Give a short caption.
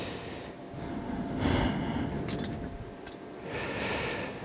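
Three soft breaths close to the microphone, with a few faint clicks of camera handling in between.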